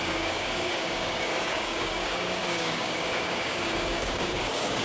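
Canister vacuum cleaner running steadily with a constant motor whine.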